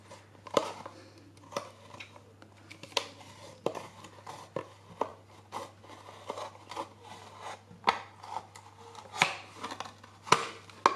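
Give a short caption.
A small plastic tub being cut to size by hand: irregular snips, clicks and scraping of the thin plastic.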